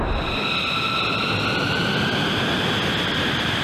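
Jet noise from a B-2 Spirit's four turbofan engines as the bomber passes low: a steady rush with a high whine over it, easing off slightly near the end.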